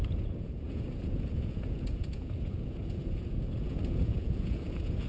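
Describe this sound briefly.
Wind rumbling on the microphone of a camera riding on a mountain bike down a rough singletrack trail, with scattered clicks and rattles from the bike over the bumps.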